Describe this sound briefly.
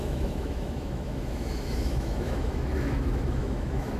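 Steady low rumble of tyre and engine noise from a car driving in city traffic.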